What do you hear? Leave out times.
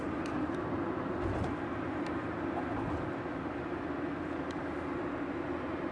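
Steady road and engine noise of a moving car, heard inside the cabin.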